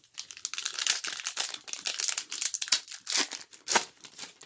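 A foil trading-card pack wrapper being torn open and crinkled, a rapid papery crackle with a sharper snap about four seconds in.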